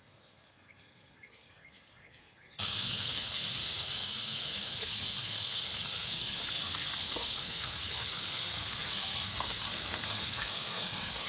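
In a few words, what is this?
creek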